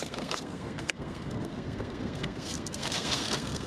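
Wind on the microphone over the steady wash of ocean surf, swelling and easing, with a few short clicks.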